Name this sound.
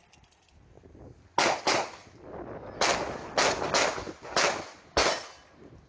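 pistol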